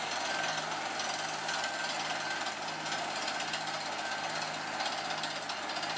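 Air-rotary drill rig with its hammering stopped and compressed air rushing steadily out through the bit: the sign that the drill has broken through into a cave void. Under the steady hiss, a low throb pulses about once a second.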